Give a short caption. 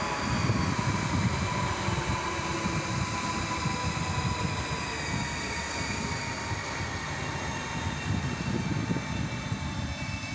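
Renfe Cercanías Civia (class 465) electric multiple unit running on the line, a steady rumble with a traction-motor whine that falls slowly in pitch.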